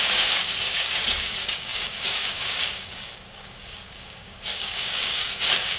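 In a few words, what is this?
plastic bag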